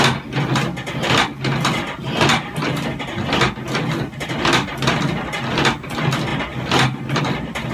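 Cast-iron weight plates clinking and rattling on a loaded barbell as it is lifted in repeated reps, a sharp clank about once a second.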